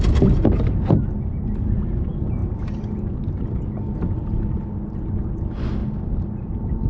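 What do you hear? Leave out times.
Steady wind and water noise around a kayak on choppy water.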